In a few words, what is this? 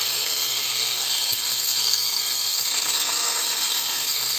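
metal parts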